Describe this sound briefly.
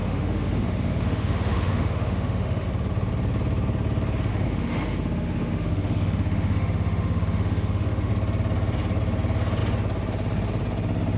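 Auto-rickshaw's small engine running as it drives through town traffic, heard from inside the open cabin. The engine pitch shifts up and down as it speeds up and slows.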